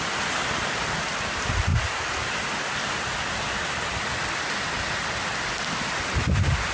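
Steady hurricane rain falling, an even hiss. A few short low thumps break through, once about two seconds in and twice near the end.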